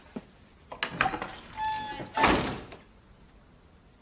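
Wooden knocks and thuds of footsteps and a door in a wooden room: a few light knocks, then one louder thump about two and a half seconds in.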